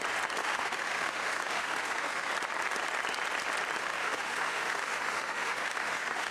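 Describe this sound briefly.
Audience applauding steadily after a choir performance.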